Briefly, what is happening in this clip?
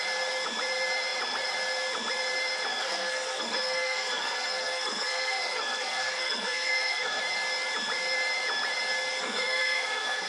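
Inkcups DirectJet 1024 UV LED rotary bottle printer running a print: the inkjet carriage shuttling back and forth over the bottle. A steady machine whine that pulses at an even, repeating rhythm.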